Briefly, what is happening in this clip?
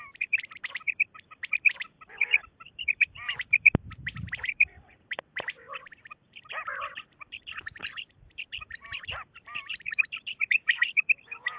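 Female common quail (batair) calling, a fast, almost continuous run of short high chirping notes, the kind of call played to lure quail for hunting.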